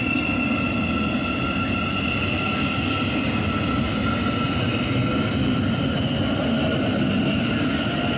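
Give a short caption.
Thameslink Class 700 (Siemens Desiro City) electric multiple unit moving past the platform: a whine of several high tones from its electric traction equipment over a low rumble of wheels on rail.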